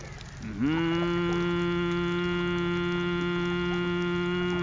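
A singer holding long sung notes: one ends with a falling pitch just after the start, and after a short pause another slides up about half a second in, is held steady for about four seconds and drops away near the end.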